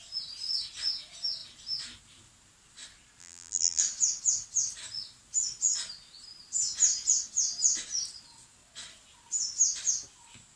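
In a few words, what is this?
bird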